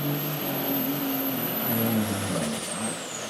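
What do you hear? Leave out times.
Turbocharged diesel pickup at full throttle pulling a weight sled.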